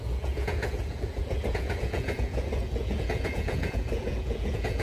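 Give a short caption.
Stadler KISS double-deck electric multiple unit (MÁV class 815) passing at speed.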